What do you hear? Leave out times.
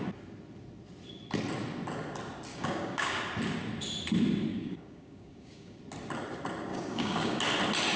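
Table tennis rallies: the celluloid-type plastic ball clicking off the rackets and the table in quick runs. There are about four separate rallies with short pauses between them.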